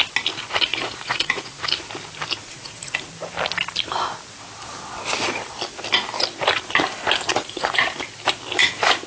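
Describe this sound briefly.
Close-miked eating of black-bean-sauce ramen noodles: two loud slurps of noodles.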